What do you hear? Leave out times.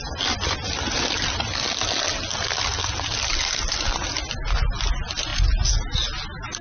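Footsteps through dry autumn leaf litter.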